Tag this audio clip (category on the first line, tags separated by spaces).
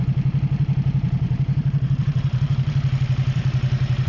Sound effects > Other mechanisms, engines, machines
Ducati Supersport